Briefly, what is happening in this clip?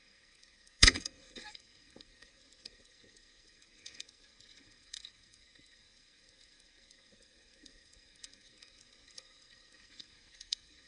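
Underwater through the camera housing: a faint steady hiss.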